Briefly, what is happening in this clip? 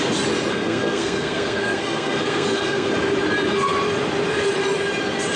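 Freight train tank cars rolling past at trackside.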